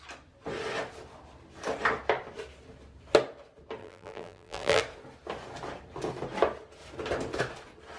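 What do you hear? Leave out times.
A wooden organizer tray and its small bins being handled on a countertop: irregular knocks, clacks and scrapes as the bins are lifted out, slid and set back into the tray.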